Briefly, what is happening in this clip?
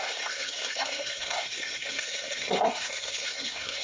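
Steady stream of water splashing from a pipe into a large plastic bucket full of muddy water, a homemade water filter being filled.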